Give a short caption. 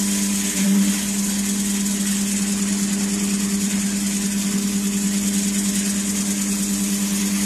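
Motor of a bore-cleaning machine running steadily, driving a flexible shaft inside a T-72 tank's 125 mm smoothbore barrel.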